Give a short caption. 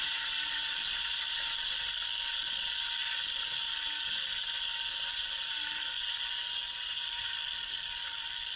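Small electric motor and gearbox of a homemade radio-controlled model tractor running steadily, heard close up: a gear whirr with a thin steady whine.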